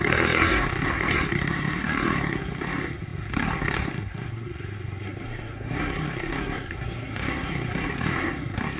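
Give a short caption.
Honda quad's engine revving up and falling back again and again as it is ridden hard along a rough, rutted trail, with clattering from the machine and a few sharp knocks.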